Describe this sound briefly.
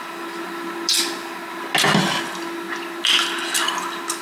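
Wet mouth sounds close to the microphone after sipping water through a straw.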